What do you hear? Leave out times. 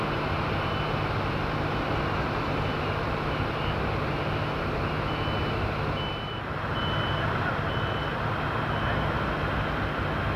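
Steady, loud jet noise from a Boeing 777 freighter sitting on the ramp, with a low steady hum underneath.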